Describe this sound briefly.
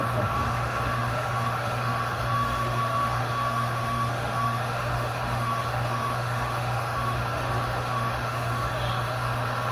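A small electric blower motor running steadily: a constant whir with a low hum and a couple of faint, steady high whines.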